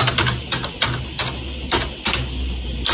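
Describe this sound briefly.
Typing on a computer keyboard: a long run of uneven key clicks with brief pauses.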